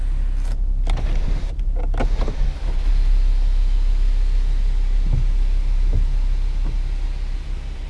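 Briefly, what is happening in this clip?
Steady low rumble inside a Jaguar F-Pace's cabin, with the electric motor of the panoramic glass roof's power blind running and a few soft knocks.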